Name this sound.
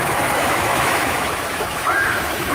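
river rapids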